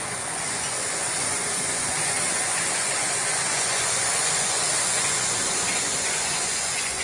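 Model Union Pacific SD45T-2 locomotive running on the layout track, pulling tank cars: a steady hissing whir of the motor and wheels rolling on the rails, with a few faint clicks near the end.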